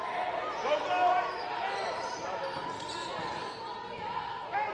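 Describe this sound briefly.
A basketball bouncing on a hardwood gym floor, dribbled and knocking again and again, over steady voices in a large echoing hall.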